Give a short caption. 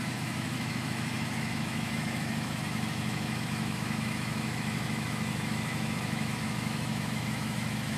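Small single-cylinder stationary diesel engine running steadily, driving a grinding mill as peanuts, chillies and garlic are fed into its hopper.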